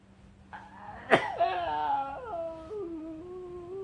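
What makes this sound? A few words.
human voice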